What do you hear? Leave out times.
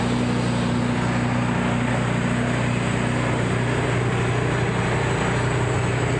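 Clove-flower threshing machine running steadily under power, a constant motor hum with the rushing, rattling noise of its threshing drum.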